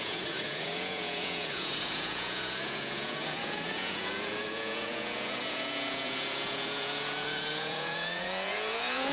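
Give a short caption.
Suzuki GSX-R sportbike's inline-four engine at full throttle.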